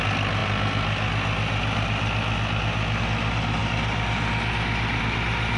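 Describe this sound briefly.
Ghazi 65 hp diesel tractor engine running steadily under load, driving a wheat thresher through its PTO shaft, with the thresher's drum and fan running. A higher whine wavers in pitch over the engine's steady drone.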